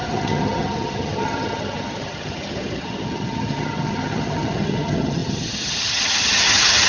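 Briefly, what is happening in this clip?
Steam locomotive venting steam from its cylinder drain cocks.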